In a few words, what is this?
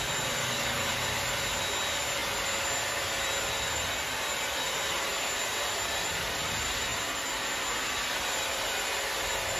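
vacuum cleaner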